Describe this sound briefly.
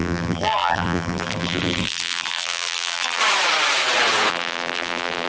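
High-power model rocket on an Accelerated Motion L730 motor lifting off.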